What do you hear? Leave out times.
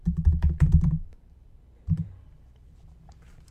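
Typing on a computer keyboard.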